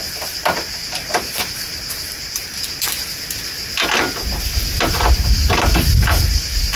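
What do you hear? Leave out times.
Scattered sharp clicks and light knocks of a screwdriver and hands working on the plastic and metal parts at the front of a car, against a steady high insect chirring.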